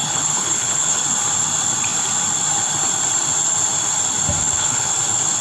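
Steady hiss with a faint high whine, under soft sounds of a hand mixing thick chickpea-flour batter in a bowl; a dull thump about four seconds in.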